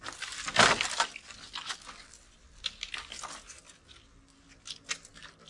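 Dry sticks clattering and crunching as an armful is dropped onto a woodpile, loudest about half a second in, followed by lighter knocks and rustles as the sticks are shifted and stacked.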